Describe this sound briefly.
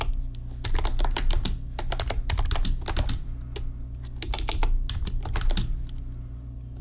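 Continuous typing on a backlit computer keyboard: a dense stream of key clicks and key-bottoming taps.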